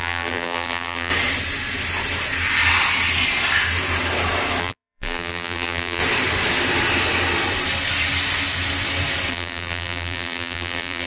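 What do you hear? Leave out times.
Hand-held shower head spraying water onto a wet cat in a shower tray.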